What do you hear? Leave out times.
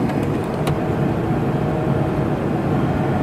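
Cessna Citation XLS's twin turbofan engines at takeoff power, heard from the cockpit as a steady, even rush of engine and airframe noise during the takeoff roll.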